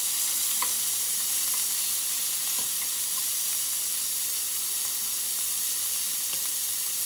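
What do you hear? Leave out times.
Diced bacon sizzling steadily as it fries in a nonstick frying pan.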